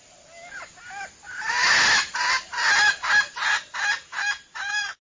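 A red junglefowl rooster, the decoy bird used for luring wild junglefowl, calling. A few soft notes lead into one long loud call, then a string of about seven sharp repeated calls at roughly two a second, which cuts off abruptly.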